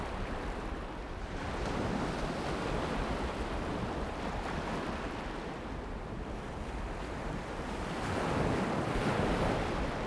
Koksijde, Belgium - This is the sound of SEA
Recording made during a walk from the trainstation to the beach of Oostduinkerke. recorded, edited and mixed by Eline Durt and Jelle Van Nuffel